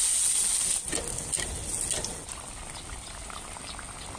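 Wheat-flour and semolina batter hitting hot oil in a kadai, deep-frying: a loud sizzle for about the first second that dies down to a quieter steady bubbling hiss with a few sharp pops of spattering oil.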